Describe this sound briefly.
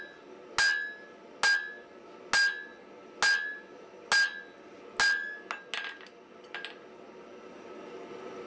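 Hand hammer striking a hot wrought-iron hammer blank on the anvil.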